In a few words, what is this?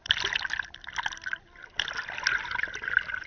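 water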